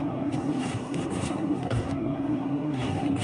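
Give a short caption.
Rice-flour dough kneaded by hand in a steel bowl.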